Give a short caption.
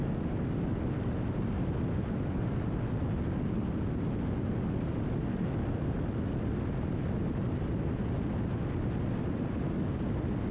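Two-seater Indy car at racing speed, heard from the open cockpit: a loud, unbroken roar of wind buffeting the microphone mixed with engine and tyre noise.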